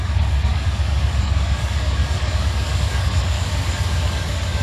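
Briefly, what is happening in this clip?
Two Norfolk Southern diesel locomotives, an EMD SD70M-2 leading a GE Dash 9-40CW, passing at the head of an intermodal train.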